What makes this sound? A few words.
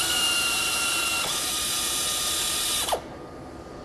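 tapping arm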